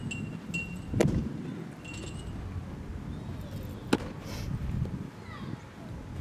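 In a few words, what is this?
baseball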